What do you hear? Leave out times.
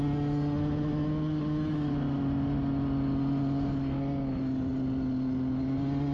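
Yamaha dirt bike engine running at low revs.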